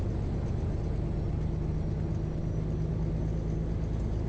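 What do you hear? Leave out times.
Peterbilt semi truck's diesel engine running steadily on the road, heard from inside the cab with road noise.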